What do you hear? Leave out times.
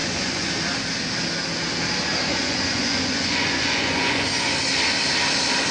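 Steady hiss and hum of a robotic plasma beam-coping machine between cuts, its torch arc off while the torch head repositions over the steel beam.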